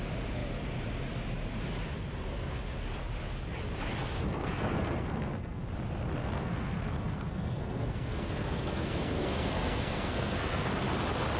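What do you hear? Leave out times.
Skydiving freefall wind rushing loudly over a helmet-mounted camera's microphone.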